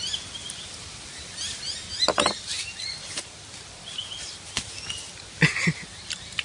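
A few sharp knocks and taps on a wooden board as a knife and cooked fish fillets are handled, the loudest a quick double knock about two and a half seconds in. Faint bird chirps in the background.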